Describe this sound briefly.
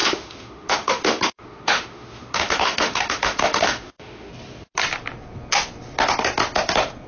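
Silicone pop-it fidget toys being popped in quick runs of sharp pops, with single pops and taps between.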